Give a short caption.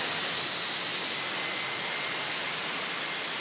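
Jet aircraft engines running: a steady rushing roar with a thin high whine over it.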